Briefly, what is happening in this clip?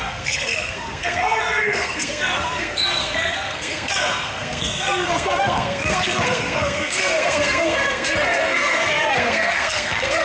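Basketball game on a hardwood gym floor: a ball bouncing repeatedly as it is dribbled, with players shouting and calling out over scattered thuds of play.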